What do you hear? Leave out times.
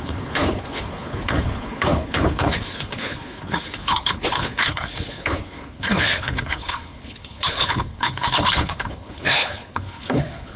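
C-frame press screw being wound by hand with a wrench, pressing a new bush into the eye of a Land Rover Discovery 2 panhard arm: irregular metal clicks, knocks and creaks throughout.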